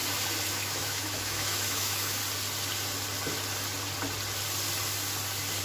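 Beef and spice masala frying in hot oil in a karahi, a steady sizzle, with a spatula stirring through it and a few light scrapes against the pan. A steady low hum runs underneath.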